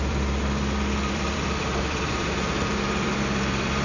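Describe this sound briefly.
A 1988 Caterpillar D4C crawler dozer's diesel engine running steadily.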